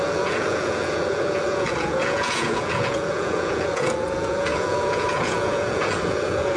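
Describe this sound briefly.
JCB 3DX Super backhoe loader's diesel engine running steadily while the backhoe arm works. Its pitch dips briefly now and then as the hydraulics take load, and there are occasional sharp knocks.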